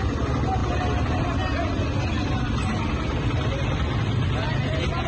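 Crowd of people talking over one another in the street, no single voice standing out, over a steady low rumble.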